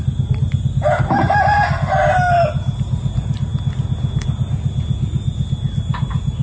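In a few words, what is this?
rooster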